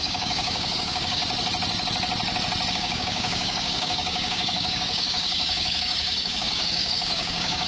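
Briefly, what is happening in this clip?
Homemade circular sawmill with a large blade ripping a log lengthwise, a steady high whine over the running motor.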